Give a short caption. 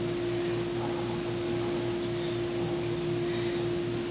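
A steady hum holding one pitch over an even hiss, with a faint pulsing throb lower down.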